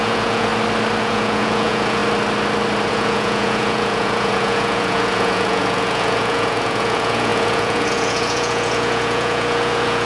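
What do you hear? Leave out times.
Two small single-cylinder lawn mower engines running with no oil in their crankcases.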